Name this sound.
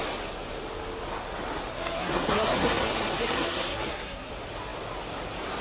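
sea waves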